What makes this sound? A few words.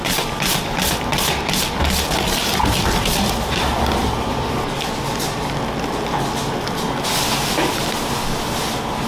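whisk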